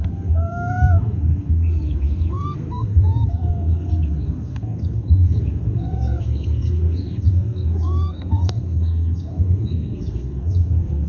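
Low wind rumble on the microphone, with scattered short arched whistled animal calls and, from about a third of the way in, a run of quick high descending chirps about two a second.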